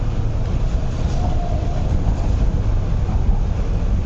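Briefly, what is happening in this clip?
MTR East Rail Line electric train running at speed, heard from inside the carriage: a steady low rumble of wheels on track and running gear.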